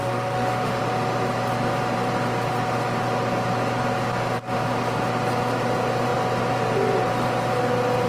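A steady mechanical hum with a low drone and a faint steady tone above it, dropping out for an instant about halfway through.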